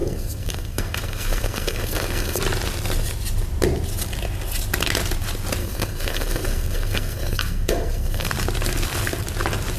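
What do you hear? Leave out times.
Hands crushing a block of reformed gym chalk, pressed powder crumbling into loose chalk: a steady dry, powdery crunching and rustling.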